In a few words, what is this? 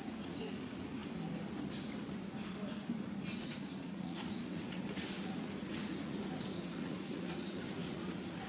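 insect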